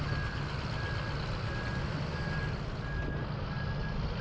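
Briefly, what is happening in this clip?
Ford F550 truck's engine idling steadily.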